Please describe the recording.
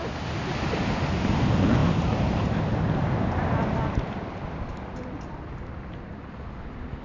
Soundscapes > Urban
Sea waves crashing on some south american shore
field-recording, people